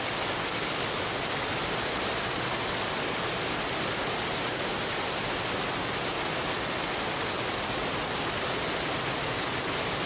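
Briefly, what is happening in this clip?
Waterfall pouring down onto the bathers.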